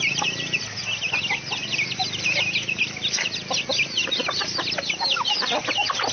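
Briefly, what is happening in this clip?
Chickens clucking.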